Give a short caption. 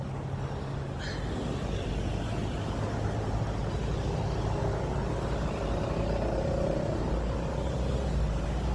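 Wind buffeting the microphone of a handlebar-mounted phone on a moving bicycle, a steady low rumble, with the engines of nearby cars and motorcycles running under it.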